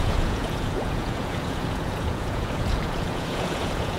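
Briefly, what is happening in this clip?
Outdoor ambience of steady hiss, with wind rumbling unevenly on the microphone.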